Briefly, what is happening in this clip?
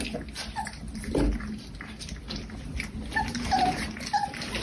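Four-week-old Old English Sheepdog puppies eating from a metal muffin tin: faint, busy smacking and small clicks of mouths on the tin.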